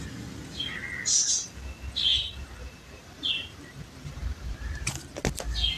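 A metal spoon stirring cooked rice in a metal pan. There are a few short, faint scrapes, then two sharp clinks of the spoon against the pan just before five and a half seconds in.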